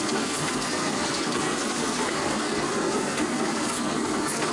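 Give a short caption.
Miniature ride-on train running steadily, a continuous rumble of the train and its cars moving along the track.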